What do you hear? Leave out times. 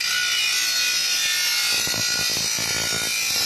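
Bench grinder wheel grinding the edge of a steel shovel blade to sharpen it.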